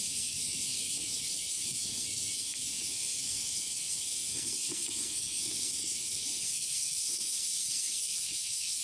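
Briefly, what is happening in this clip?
Loud, dense chorus of cicadas, a steady shrill buzz. Just past the two-thirds mark it gives way to a broad, lower rumble of road traffic and wind.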